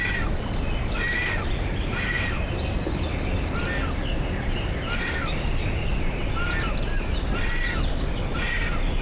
Recording of a Vulture's nest in La Fuentona, Soria, Spain. May 2013
Later in the recording a massive vulture takes off from the nest.
Castilla y León, España